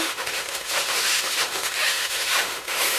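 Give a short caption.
Latex twisting balloons (a red 260 and a green pinch twist) rubbing and rustling against each other and the hands as the red balloon's nozzle is tied in and twisted secure, in a run of irregular rubbing sounds.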